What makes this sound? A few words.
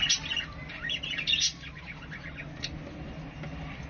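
bird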